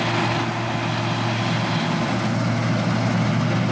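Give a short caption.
New Holland 3550 AL combine harvester, with a six-cylinder Iveco/Fiat diesel, running steadily while harvesting barley.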